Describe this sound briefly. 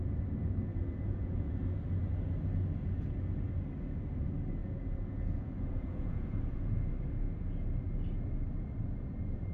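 Light rail tram running between stops, heard from inside the cabin: a steady low rumble of wheels and running gear.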